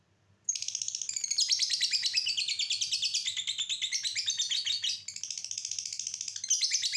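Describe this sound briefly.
Lovebird calling.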